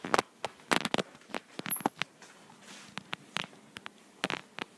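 Footsteps on a hard floor: irregular sharp clicks and taps, about two to three a second.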